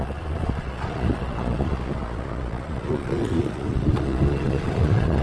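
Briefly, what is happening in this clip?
Small motorcycle engine running at low speed, heard from the rider's seat, with road and wind rumble.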